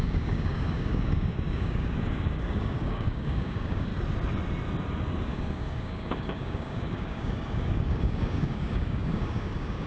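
Wind rushing over the microphone of a motorcycle riding at about 40 to 45 mph, with the bike's engine running underneath.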